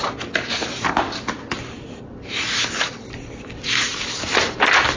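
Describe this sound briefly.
Sheets of paper being lifted and slid across a desk: scattered rustles and soft clicks.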